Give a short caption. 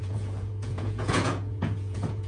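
Panasonic microwave oven being loaded and set: sharp clicks and a clunk as the mug goes in and the door shuts.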